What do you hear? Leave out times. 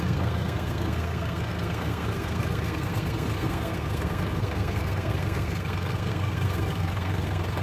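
Tractor diesel engine running steadily under way, heard from the driver's seat, with a constant low drone.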